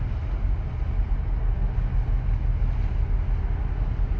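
Wind rumbling on the microphone and waves washing and splashing against concrete breakwater blocks, making a steady low-heavy noise.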